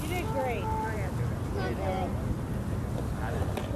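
Wind buffeting the microphone with a steady low rumble, under distant voices of players and spectators calling out. A single sharp knock near the end.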